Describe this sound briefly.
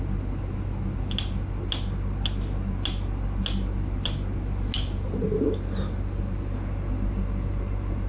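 Close-miked ASMR mouth sounds.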